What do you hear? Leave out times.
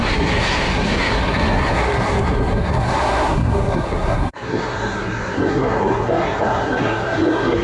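Passenger express train approaching and running through a station at high speed. A horn sounds in the distance early on.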